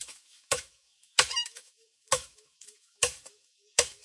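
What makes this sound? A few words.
hoe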